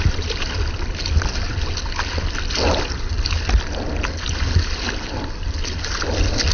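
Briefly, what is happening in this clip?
Sea water splashing and sloshing over the nose of a surfboard as it is paddled through chop, heard close up from a camera on the board, with a steady low rumble of water against the housing. Irregular splashes come from the board's nose and the surfer's arm strokes.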